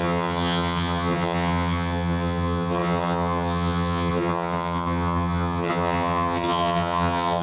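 Tennis rally: balls struck by rackets and bouncing on the court, a sharp hit every second or two, over the steady low hum of the indoor tennis bubble's air blower. Voices come in near the end.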